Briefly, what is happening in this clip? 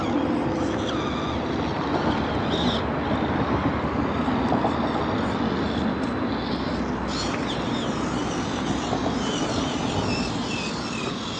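Small electric motor and gearbox of a 1/24-scale RC rock crawler running as it climbs over rock, mixed with outdoor background noise.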